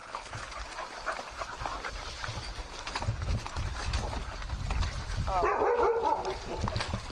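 Dogs barking and yipping in a short burst about five and a half seconds in, over a steady low rumble.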